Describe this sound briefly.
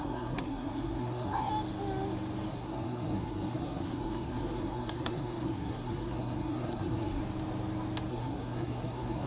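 Steady running noise inside a moving passenger train carriage.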